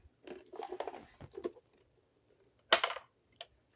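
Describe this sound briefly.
Hard plastic parts of a Dirt Devil Swiftstick's clear dust cup being handled and fitted, making scattered light clicks and knocks.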